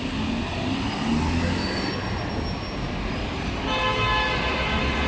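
Road traffic at a city intersection: vehicle engines and tyres running steadily. About two-thirds of the way in, a vehicle horn sounds and is held for nearly two seconds.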